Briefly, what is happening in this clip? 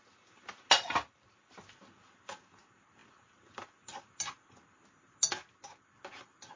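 Metal spoon clinking and knocking against a plate and the rim of a large metal cooking pot as potatoes and carrots are scraped in and stirred. The knocks are irregular.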